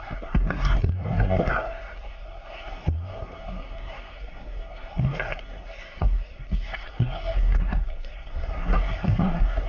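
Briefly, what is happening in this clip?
Muffled rushing and gurgling of pool water heard underwater as a swimmer kicks and strokes past, with a few sharp knocks and a steady low hum underneath.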